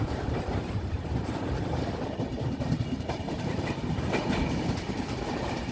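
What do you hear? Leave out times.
Running noise of an Indian Railways express train heard from an open coach door: a steady rumble with the clickety-clack of the wheels over rail joints.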